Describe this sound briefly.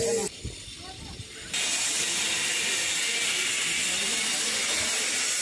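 A brief voice.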